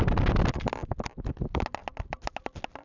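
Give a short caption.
DJI F550 hexacopter crashing down through tree branches, a rapid run of loud cracks and snaps, as it falls with its battery drained.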